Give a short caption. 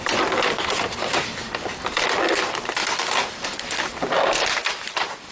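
Plastic laminating film and its paper backing being handled and peeled apart by hand: irregular crinkling and rustling with sharp crackles throughout.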